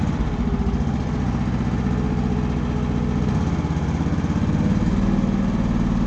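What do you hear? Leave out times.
The small petrol engine of a large-scale RC truck model runs steadily with the throttle opened in first gear, driving its drivetrain.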